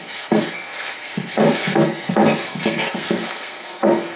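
A rag rubbing release wax by hand across the surface of a wooden mold box, with about half a dozen sharp wooden knocks as the box is worked on, three of them close together around the middle.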